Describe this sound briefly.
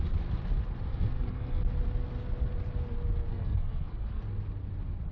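Porsche 997.1 GT3's 3.6-litre flat-six running hard at track speed, heard inside the cabin under heavy road and wind rumble.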